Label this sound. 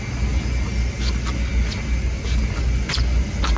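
animal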